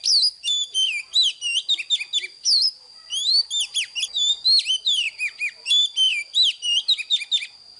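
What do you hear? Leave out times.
Oriental magpie-robin singing: long runs of quick, varied whistled notes and slurs with short pauses between phrases, over a steady high-pitched tone.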